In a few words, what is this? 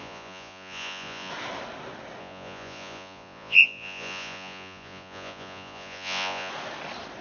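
ice skates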